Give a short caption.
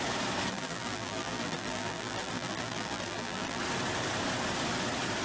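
Steady rushing and splashing of water from a small indoor waterfall.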